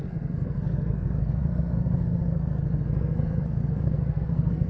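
FKM Victorino 250i's 250 cc V-twin engine running as the motorcycle rides along, with a deep pulsing exhaust beat. It grows louder over the first second, then runs steadily.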